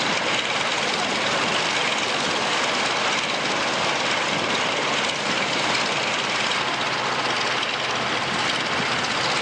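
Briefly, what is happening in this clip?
Radial engine of a vintage biplane running at low power on the ground, a steady engine noise.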